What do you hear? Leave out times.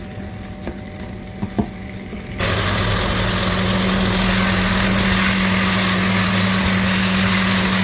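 Chicken pieces frying in a non-stick pan, with the spatula knocking against the pan a few times over a low steady hum.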